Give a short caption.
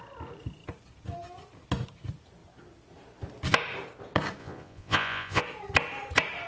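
Knife chopping pineapple on a wooden cutting board.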